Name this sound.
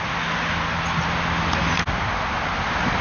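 ambient noise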